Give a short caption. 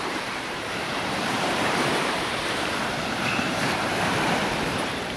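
Sea surf washing onto a beach, with wind rushing over the microphone: a steady rushing noise that swells and eases slightly.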